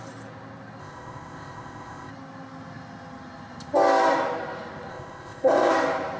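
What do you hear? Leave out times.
CSX diesel locomotive's multi-note air horn sounding for a grade crossing.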